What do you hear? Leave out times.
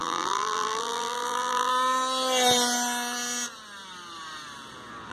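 Small two-stroke petrol engine of a 1/5-scale RC baja buggy revving up and down under throttle.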